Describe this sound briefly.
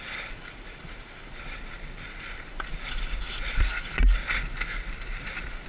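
Mountain bike descending a dirt forest trail, recorded from a helmet camera: wind and tyre noise build up from a quiet start, with the bike rattling and several sharp knocks as it hits bumps.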